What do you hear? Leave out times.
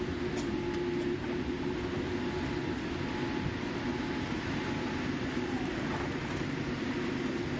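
Steady cabin noise inside a Boeing 787 rolling out on the runway after landing: the rumble of the engines and the wheels on the tarmac, with a few faint clicks.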